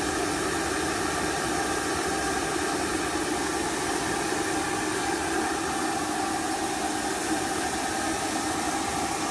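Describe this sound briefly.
Industrial machine running steadily: a loud, even hiss with several steady humming tones that never change.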